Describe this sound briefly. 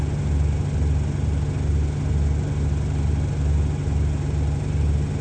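Diesel engine of a passenger train standing at the platform, idling with a steady low hum.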